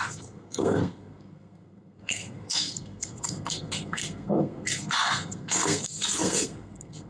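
A person biting and chewing fatty braised meat: an irregular string of short, wet mouth sounds, with a brief lull about one and a half seconds in.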